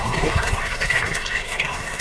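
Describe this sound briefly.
Steady running, trickling water with small drips.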